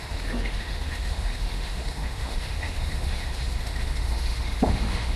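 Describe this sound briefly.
Lithium polymer battery pack burning in a metal fire tray: a steady rushing hiss of flames with scattered faint crackles, over a steady low rumble.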